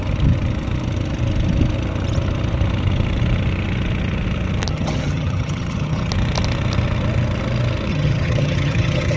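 An engine running steadily with a low, even hum, and a few faint clicks about four and a half to six and a half seconds in.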